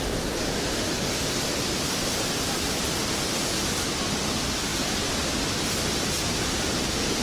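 Steady, even rush of heavy falling water from the Marmore Falls, the Cascata delle Marmore.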